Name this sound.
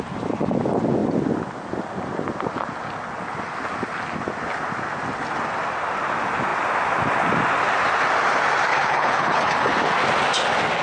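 passing vehicle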